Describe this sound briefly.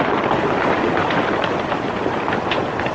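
Several horses galloping.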